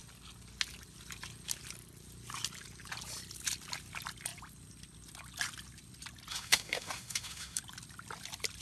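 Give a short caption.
Wet mud and shallow water squelching and sloshing as bare feet tread a mangrove mudflat and a hand digs into a waterlogged crab burrow. Many small irregular wet clicks and splashes sound over a low steady rumble.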